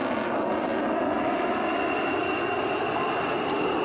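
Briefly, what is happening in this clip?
Mitsubishi F-2 fighter's jet engine running loud and steady overhead during manoeuvring flight.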